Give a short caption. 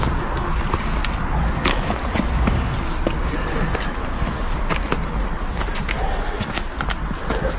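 Footsteps of trail runners climbing a steep, wet, muddy path through grass and undergrowth: irregular short steps over a steady low rumble.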